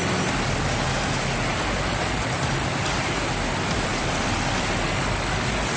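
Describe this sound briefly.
Steady, loud rush of water running through a concrete storm-sewer tunnel, a constant even noise with no breaks.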